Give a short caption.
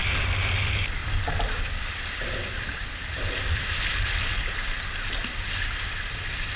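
Wind buffeting the microphone over choppy water slapping against a kayak hull.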